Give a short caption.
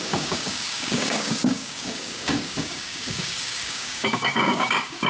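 Ground-beef burger patties sizzling steadily on high heat in a cast iron pan, with knocks and scrapes as a spatula lifts and turns them.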